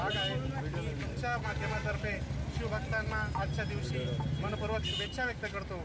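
Men's voices talking close by over a steady low rumble of road traffic.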